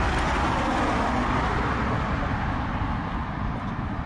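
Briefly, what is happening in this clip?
Road traffic: several cars passing one after another on a town road, the tyre and engine noise of each swelling and fading as it goes by, over a steady low rumble.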